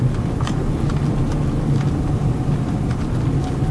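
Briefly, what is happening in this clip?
Car engine and tyre noise heard from inside the cabin.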